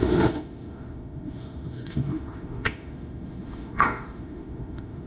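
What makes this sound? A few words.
drinking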